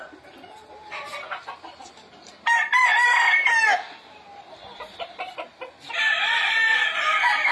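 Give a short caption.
Gamecocks crowing one after another.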